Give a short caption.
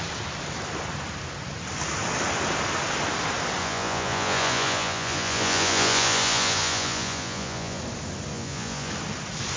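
Small sea waves washing onto the shore.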